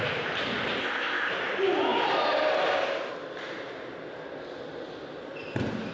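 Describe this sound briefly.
Table tennis ball clicking sharply off rubber-faced bats and the table in a series of rallies. Louder bursts of voices rise between points.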